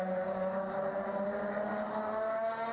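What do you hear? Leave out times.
Ferrari V12 track cars running on the circuit, the engine note rising and falling as they pass.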